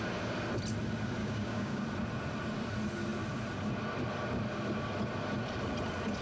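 Road noise heard inside a car's cabin at expressway speed: a steady drone of tyres and engine, with one brief click about half a second in.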